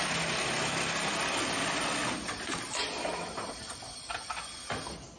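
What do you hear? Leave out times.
Supreme SP 3020GS automatic coin-pocket sewing machine stitching at high speed in three long runs. Brief pauses between the runs hold sharp clicks and knocks.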